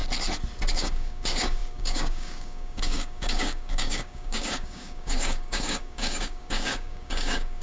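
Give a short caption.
Fine-point black marker drawing over dried acrylic paint on paper, a dry scratching in many short, irregular strokes.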